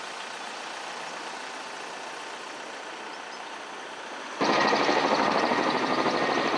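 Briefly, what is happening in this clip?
An emergency vehicle's two-tone siren alternates between a high and a low note as it passes.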